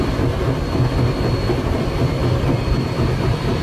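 Cab noise of the Everett Railroad's 2-6-0 steam locomotive No. 11 under way: a steady, loud running rumble, heaviest in the low end, with a thin high-pitched tone held over it.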